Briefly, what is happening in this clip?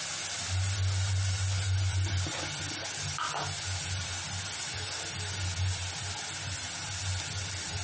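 Chopped onions frying in sesame oil in a kadai.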